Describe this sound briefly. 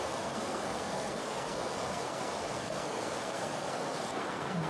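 Shallow, rocky river running over riffles.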